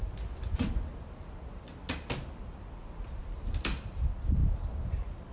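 Several sharp knocks and clacks from a folding rooftop tent's metal ladder and frame being handled and pressed down as the tent is folded shut, over a low rumble.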